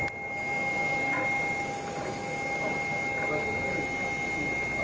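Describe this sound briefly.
Selective soldering machine running through its flux-spraying stage: a steady high-pitched whine over a lower steady tone and machine noise.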